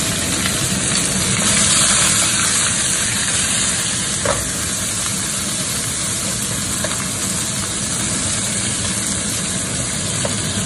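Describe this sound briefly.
Chicken pieces sizzling in hot oil in a wok as they brown, stirred with a wooden spoon that scrapes against the pan now and then.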